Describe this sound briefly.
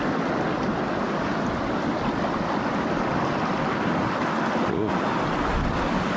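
Fast river water running high over rocks, a steady rushing wash.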